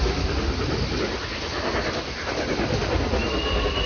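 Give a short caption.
1950s Hornby clockwork tinplate train running on its track: the wound spring motor and wheels on the rails make a steady whirring, rattling hiss, heard up close from on board.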